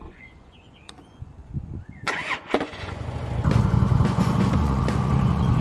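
Harley-Davidson motorcycle's V-twin being started: a few clicks, then the starter cranks just past one and a half seconds in, and the engine catches and settles into a steady idle from about three and a half seconds in.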